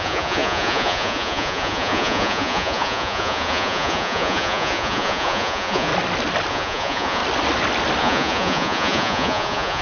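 Muddy pond water sloshing and splashing steadily as a wader hauls in a cast net and gathers it by hand.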